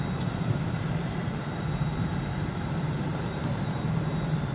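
Cummins 6BTA5.9 turbocharged inline-six diesel engine of a fire pump set, running steadily with an even low drone.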